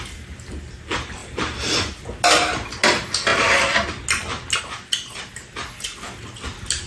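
Two people eating from bowls: metal spoons and chopsticks clicking against bowls and a pan, with chewing and slurping of soup, a louder slurping burst about two seconds in.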